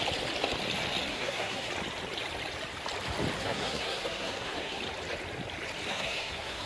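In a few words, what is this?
waves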